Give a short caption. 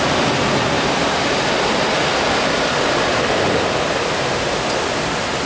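A steady, loud rushing noise with no distinct events.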